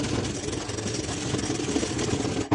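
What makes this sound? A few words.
wire brush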